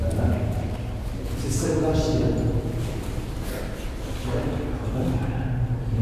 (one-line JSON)
{"title": "Namur, Belgium - Emines bunker", "date": "2017-11-19 14:50:00", "description": "Some students are making a short film, in the called Émines bunker. There's a lot of underground bunkers near the Namur city. Students are talking about their project in a wide room, with a lot of reverb. Bunker is abandoned since the WW2.", "latitude": "50.51", "longitude": "4.85", "altitude": "187", "timezone": "Europe/Brussels"}